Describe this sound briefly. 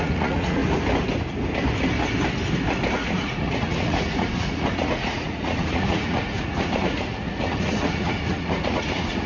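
A passenger train rolling past, its wheels clattering steadily over the rail joints.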